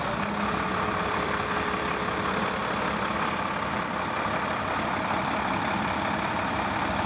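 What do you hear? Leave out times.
International MaxxForce 10 six-cylinder diesel engine of a dump truck running steadily.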